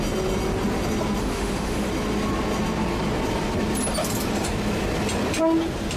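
Tosaden streetcar running in heavy rain, heard from on board: steady running noise with a faint motor hum, and a short pitched tone near the end.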